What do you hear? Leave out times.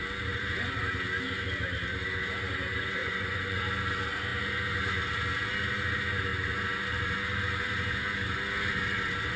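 Snowcross race snowmobile's engine running steadily at low speed.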